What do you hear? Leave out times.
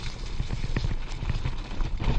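Giant Stance full-suspension mountain bike riding over a dirt and leaf-covered trail: tyres rolling on the ground.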